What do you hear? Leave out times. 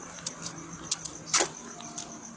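Crickets chirping in a steady high trill, with scattered clicks and knocks from handling and steps.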